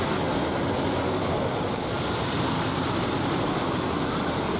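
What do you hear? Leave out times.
Wind rumbling on the microphone over the steady noise of buses moving past.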